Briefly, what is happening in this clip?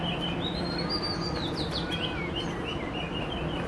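Birds calling.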